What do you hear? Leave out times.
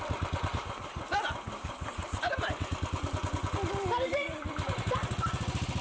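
Royal Enfield single-cylinder motorcycle engine idling with a steady, quick beat of low firing pulses.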